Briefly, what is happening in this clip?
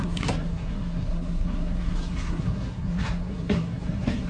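Steady low machine hum with a faint higher tone, under scattered light clicks and rustles from gloved hands handling rice-cake slices and styrofoam trays.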